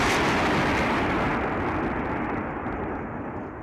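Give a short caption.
A salvo of artillery rockets fired from a multiple rocket launcher.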